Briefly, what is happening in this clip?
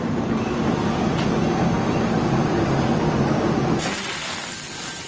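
A steady rumbling rush of noise.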